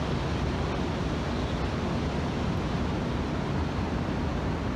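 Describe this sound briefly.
Steady rushing of fast-flowing mountain stream water, an even noise with no let-up.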